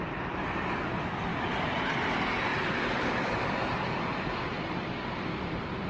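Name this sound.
engine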